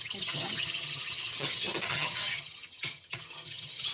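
Tap water running into a stainless-steel sink and splashing in a bowl as a fish is rinsed and scrubbed. Several louder splashes come in a cluster a second and a half to two and a half seconds in, and another near three seconds.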